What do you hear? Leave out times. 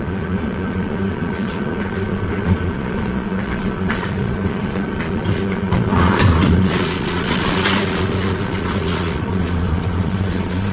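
A steady electrical hum from a household appliance.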